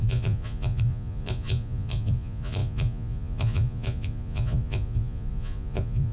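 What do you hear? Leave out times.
Pockettype miniature keyboard's microswitches clicking under slow, halting typing.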